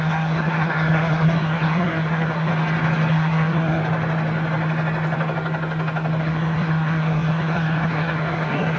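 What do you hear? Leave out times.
Aircraft engine running steadily in the cabin during flight, a continuous loud drone with a strong low hum.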